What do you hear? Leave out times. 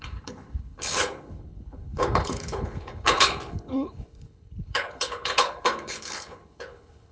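Hand socket ratchet clicking in several short spells as a bracket bolt is tightened down.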